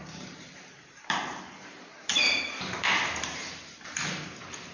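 Four sharp knocks and clatters of circuit boards and tools being handled on a workbench, one with a brief metallic ring.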